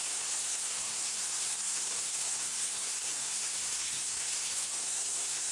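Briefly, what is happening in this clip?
Heavy thunderstorm downpour: a loud, steady, even hiss of rain, with water streaming down the window glass.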